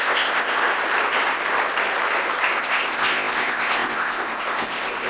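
Audience applauding: steady clapping from a small seated crowd.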